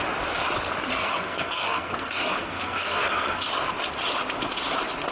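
Footsteps in fresh snow at a steady walking pace, about two steps a second.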